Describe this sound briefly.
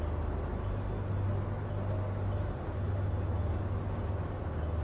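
Steady low rumble of a car on the move, engine and road noise, with no break or change.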